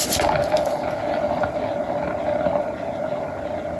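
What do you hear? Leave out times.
Hand-spun paint-pouring turntable whirring with a steady tone that fades as it coasts down.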